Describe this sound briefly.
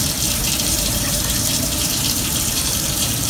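Cold water running steadily from a kitchen tap into a stainless steel sink.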